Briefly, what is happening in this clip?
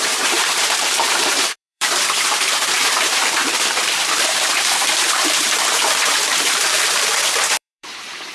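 Waterfall splashing steadily onto rocks: a dense, even hiss of falling water.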